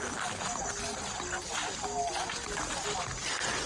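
Footsteps of people walking along a dirt path through tall grass: irregular soft steps, with one sharper step near the end, over faint short pitched sounds in the background.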